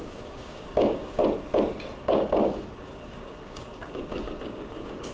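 A pen or stylus tapping against a drawing surface while a dotted line is marked out: five loud, short taps within about a second and a half early on, then fainter ticks.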